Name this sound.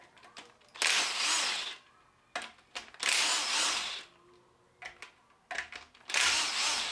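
impact wrench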